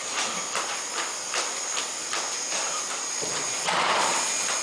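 Horse trotting on the dirt footing of an indoor arena: steady hoofbeats, about two to three a second. A short, loud burst of noise comes near the end and is the loudest sound.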